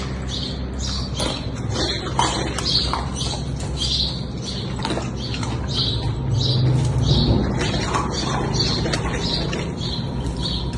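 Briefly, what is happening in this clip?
A golden retriever puppy eating dry kibble from a stainless steel bowl: crunching and clicks of kibble and muzzle against the metal.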